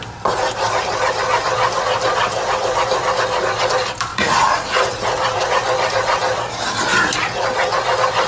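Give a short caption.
A wooden spoon stirring thick cheese sauce in a stainless steel saucepan, scraping and tapping irregularly against the pan, over a faint steady low hum.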